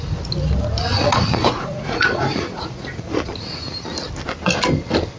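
Raw chicken pieces dropped one after another into a bowl of spiced yogurt marinade: faint wet squelches and soft plops, with a few small clicks scattered through.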